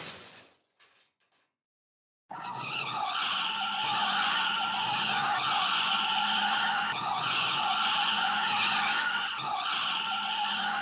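A crash with breaking glass and debris at the start that dies away, then after a short silence a car's tyres screeching loudly and steadily for about nine seconds before cutting off suddenly.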